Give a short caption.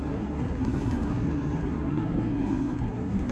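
Scania K360IB bus's DC13 inline-six diesel pulling under load.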